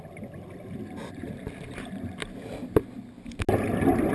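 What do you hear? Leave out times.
A scuba diver breathing through a regulator underwater.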